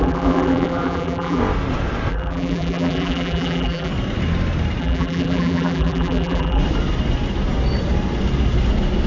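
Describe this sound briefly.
Yamaha Sniper 155's single-cylinder engine pulling.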